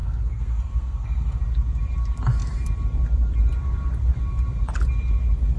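Low, steady engine rumble heard from inside a car cabin, with faint clicks about two and a half and five seconds in.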